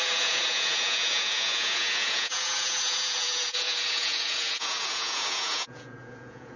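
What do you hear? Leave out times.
Angle grinder cutting grooves into a mild-steel ball, a steady grinding noise with a high whine.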